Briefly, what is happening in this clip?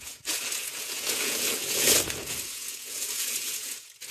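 Mylar foil balloon crinkling and crumpling as hands squeeze and flatten it to push the air out. The crinkling is nearly continuous for most of the time.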